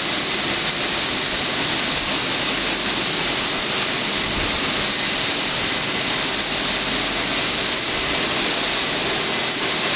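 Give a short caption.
WashTec SoftCare 2 Pro rollover car wash running: a loud, steady rushing noise that does not let up.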